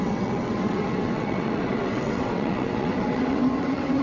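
Comeng electric suburban train pulling out and rolling past close by: a steady rumble of wheels on rail, with a motor tone rising in pitch over the second half as it picks up speed.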